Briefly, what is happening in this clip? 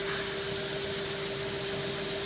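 Industrial wood sanding machine for chair parts running steadily, its motors and abrasive belts giving a constant mid-pitched hum over an even rushing noise.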